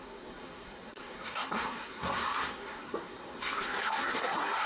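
A stream of water pouring into an open urinal drain pipe in a tiled floor and splashing over the tiles, starting as a steady rush about three and a half seconds in, after a few brief handling sounds.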